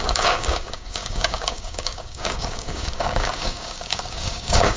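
Plastic bubble mailer rustling and crinkling as it is handled and pulled open along a cut slit, with a louder crackle near the end.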